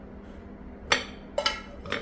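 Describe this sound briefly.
Roasted chestnuts being tipped from a metal frying pan onto a ceramic plate with a wooden spoon: a series of irregular clinks and knocks as chestnuts, pan and spoon hit the plate.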